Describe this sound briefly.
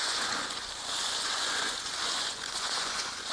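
Feet and legs pushing through dense undergrowth on a steep slope: continuous leaf rustling with irregular crunches and twig crackles at each step.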